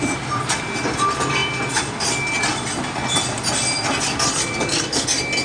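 Kobelco crawler excavator travelling on its steel tracks: a continuous irregular clanking and clinking of track links over a steady diesel engine hum, with scattered short high squeaks.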